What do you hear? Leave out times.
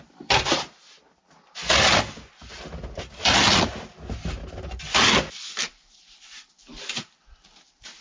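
A series of heavy thunks and knocks at irregular intervals, about seven loud ones, with lighter knocks between.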